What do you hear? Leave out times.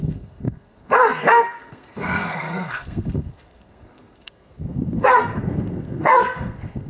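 Springer spaniel barking.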